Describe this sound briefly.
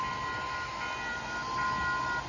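Railroad grade-crossing warning bell ringing in a steady, even repeating pattern, with a low rumble underneath: the crossing signals are activated for an approaching train.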